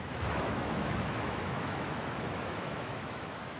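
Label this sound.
ambient noise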